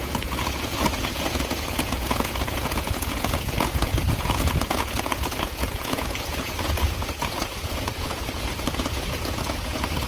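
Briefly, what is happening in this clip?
Heavy rain falling steadily, a dense patter of drops on the ground and surfaces.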